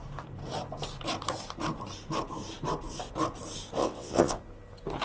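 Large scissors cutting through paper pattern sheet: faint, irregular snipping and paper crackling, with one louder crackle about four seconds in.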